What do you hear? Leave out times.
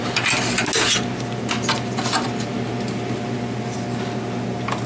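Scattered clicks, taps and rustling as hands move plastic-sheathed power-supply cables and connectors inside a desktop computer case, and a sharp metal tool clicks against the motherboard's coin-cell battery holder as the battery is pried out.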